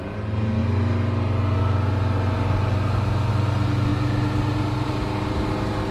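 Boat engine throttled up to get underway, its sound rising over the first second and then running steadily at cruising speed.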